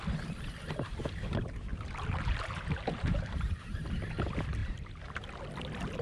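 Water and wind noise around a kayak at sea: a steady low rumble with scattered small knocks and clicks against the hull.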